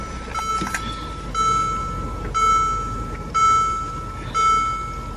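A car's dashboard warning chime sounding about once a second, five times, then stopping near the end, over a low steady hum from the car, which has just been switched back on.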